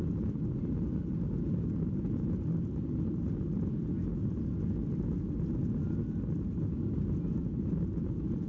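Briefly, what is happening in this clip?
Steady low rumble inside the cabin of a Boeing 737-800 taxiing, its CFM56-7B engines at taxi power and the aircraft rolling along the taxiway.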